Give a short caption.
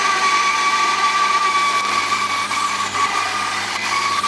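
Light clicks and taps of small wooden strips being handled and pressed together.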